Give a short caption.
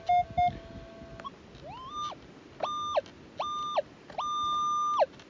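Minelab Equinox metal detector audio: a steady low threshold tone broken by quick low blips.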